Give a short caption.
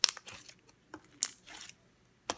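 Sticky homemade slime being squeezed and kneaded by hand on a wooden table.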